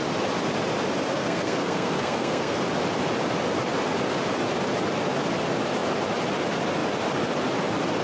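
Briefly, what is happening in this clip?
The Grawa Waterfall, a large alpine waterfall, rushing steadily down steep rock slabs in a loud, even roar of falling water.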